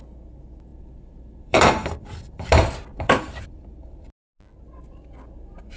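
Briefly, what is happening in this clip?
Plastic gelatin molds and plates being handled on a countertop.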